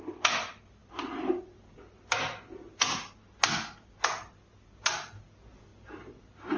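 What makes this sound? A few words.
magnetic balls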